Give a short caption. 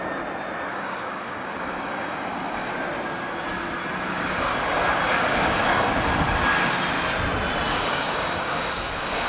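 Boeing 767-300 airliner on final approach, its twin turbofan engines growing louder as it nears.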